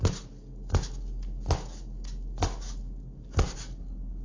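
A fist knocking on a thick slab of styrofoam packing, six sharp knocks about a second apart, with a steady hiss between them.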